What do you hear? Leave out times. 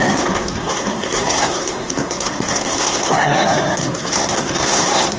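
Thin plastic bag crinkling and rustling in short, irregular bursts as it is twisted and folded around a bundle of frozen spinach cubes.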